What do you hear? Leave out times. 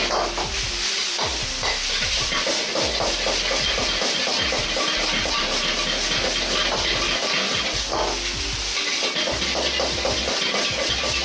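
Rice stir-fried in ketchup sauce in a wok: steady sizzling, with a metal ladle scraping and knocking against the wok at irregular moments as the rice is tossed and pressed.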